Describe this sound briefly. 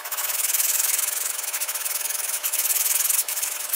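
Hand sanding the edge of a thin wooden model panel with a small sanding stick.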